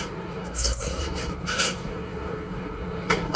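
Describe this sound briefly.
Kitchen clatter: scattered clinks and scrapes of dishes and cutlery.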